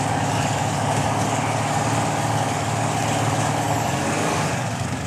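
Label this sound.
truck engine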